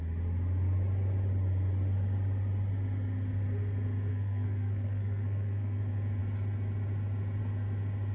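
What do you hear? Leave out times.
2010 Mitsubishi Fuso FE's 3.0 L four-cylinder diesel idling, heard from inside the cab.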